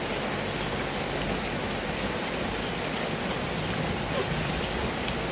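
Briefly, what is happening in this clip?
Steady rain falling: an even hiss with a few louder drops ticking through it.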